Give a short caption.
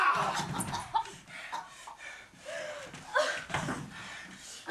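A performer's acted cries of pain.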